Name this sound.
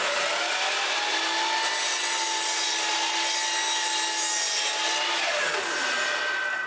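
miter saw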